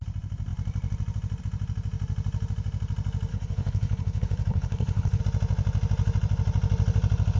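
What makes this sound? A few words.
tractor engine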